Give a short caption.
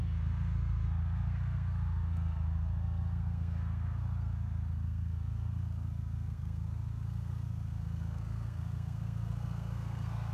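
Mitsubishi Lancer Evolution IV's turbocharged 2.0 L 4G63 four-cylinder idling steadily through an aftermarket exhaust.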